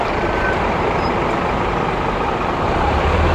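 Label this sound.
bus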